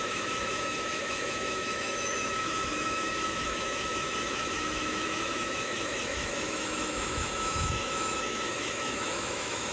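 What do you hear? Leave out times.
Handheld hair dryer running steadily: a continuous blowing hiss with a high, steady motor whine.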